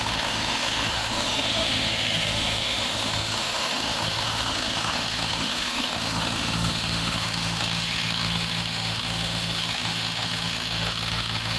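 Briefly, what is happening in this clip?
Preet tractor's diesel engine running under load as the tractor, stuck in wet mud, tries to drive out.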